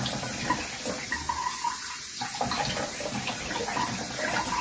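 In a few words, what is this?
water tap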